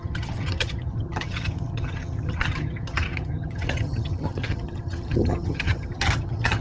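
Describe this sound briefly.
Doberman crunching the bones of a raw whole squirrel.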